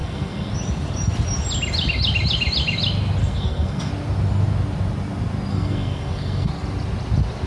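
Outdoor ambience with a songbird singing a quick series of about six repeated high, falling notes about one and a half seconds in, starting again at the very end, over a steady low rumble.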